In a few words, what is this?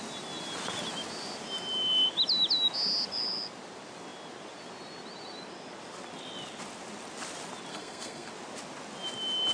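songbird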